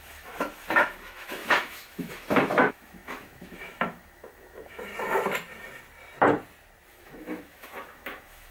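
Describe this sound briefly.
Wooden clamp rails knocking and sliding on a wooden workbench, and small metal pins and bolts clinking as they are handled and pushed into the drilled holes. Irregular knocks and clicks, a few with a short metallic ring.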